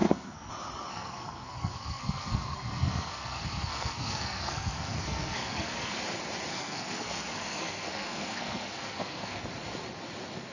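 ALSG972 white smoke grenade hissing steadily as it burns, after a sharp pop right at the start; the hiss eases off slightly near the end.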